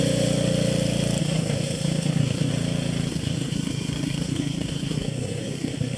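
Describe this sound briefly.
Walk-behind snowblower's small engine running steadily under load as it clears deep snow.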